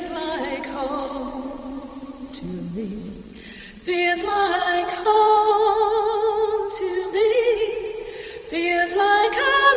Singer in the Chapter House, Worcester Cathedral, UK - Singer
A visitor singing in the echoing Chapter House enjoying the acoustics. I was wandering in the cloisters, heard her voice and managed to capture this clip. MixPre 3 with 2 x Sennheiser MKH 8020s + Rode NTG3.
England, United Kingdom, 12 September 2019